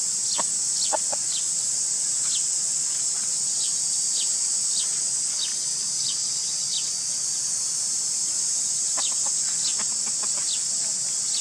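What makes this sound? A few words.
rooster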